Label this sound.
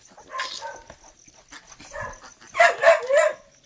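piglet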